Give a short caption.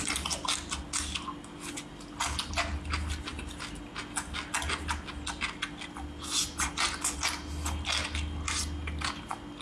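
A person crunching and chewing soy-sauce-marinated cucumber strips: a run of quick crisp crunches with wet mouth sounds, and a few louder bites.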